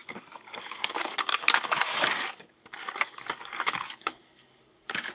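Clear plastic packaging insert and cardboard window box of a Funko Pop figure crinkling and rustling as the vinyl figure is pulled out. A dense run of crackles for the first couple of seconds, then scattered clicks and a short burst near the end.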